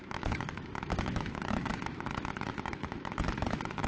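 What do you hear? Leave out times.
Fireworks display: aerial shells bursting in a rapid, dense barrage of bangs.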